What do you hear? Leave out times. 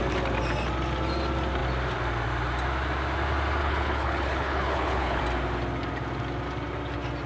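Massey Ferguson 7715 Dyna-VT tractor's diesel engine running under load while pulling a five-furrow reversible plough through the soil.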